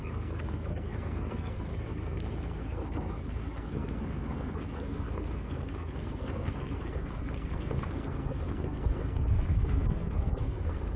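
Water washing along a moving kayak's plastic hull and wind on the microphone, over a faint steady hum from a Watersnake T24 electric trolling motor. The wind gusts louder about nine seconds in.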